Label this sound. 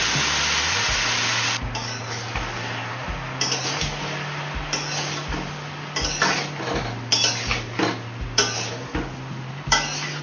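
stir-frying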